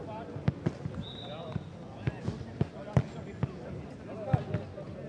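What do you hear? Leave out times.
Futnet ball bouncing on a clay court and being kicked: a string of irregular sharp thuds, with people talking in the background.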